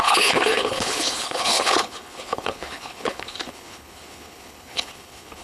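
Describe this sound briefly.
Budgerigar chattering close to the microphone.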